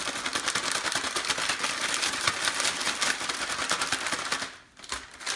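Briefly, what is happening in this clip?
A plastic vacuum-sealer bag holding a beef cut and dry curing rub being shaken hard, the plastic crinkling and rattling in a fast, dense crackle to coat the meat.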